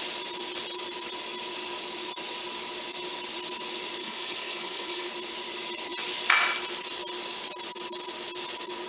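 Butter and slivered garlic sizzling in a hot frying pan: a steady hiss full of small crackling pops. A spatula stirs the pan near the end.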